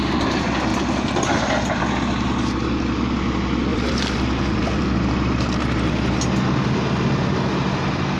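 Crawler excavator's diesel engine running steadily, a low droning hum whose deepest note shifts slightly about six and a half seconds in.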